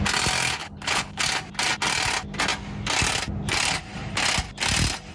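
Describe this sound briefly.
DeWalt cordless impact wrench hammering in about a dozen short bursts, working nuts on a truck's rear axle.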